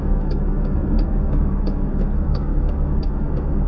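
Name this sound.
turn signal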